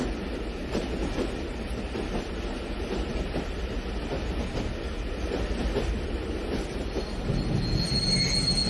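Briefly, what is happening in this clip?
Large-scale electric model train.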